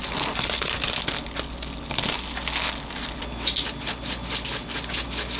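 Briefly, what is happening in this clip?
Kitchen handling sounds: a run of sharp clicks and knocks.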